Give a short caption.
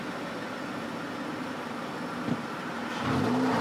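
Car exhaust heard close at the tailpipe: the engine runs at a steady low idle.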